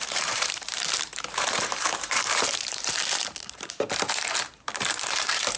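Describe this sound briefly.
Crinkly plastic snack wrappers of individually wrapped soft cakes being handled, squeezed and bunched together in the hands: a near-continuous crackling with a few short pauses.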